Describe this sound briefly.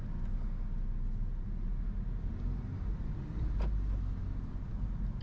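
Cabin sound of a BMW 218i Active Tourer's 1.5-litre petrol engine and tyres as the car pulls away and drives at low city speed, a steady low hum and road rumble.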